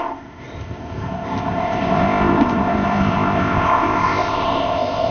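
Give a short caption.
Loaded grain hopper wagons of a freight train rolling past with a steady rumble and clatter of wheels on rail.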